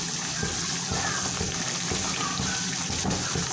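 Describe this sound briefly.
Semolina roasting in hot ghee in a pan: a soft, steady sizzle with irregular light clicks and scrapes from a spoon stirring it.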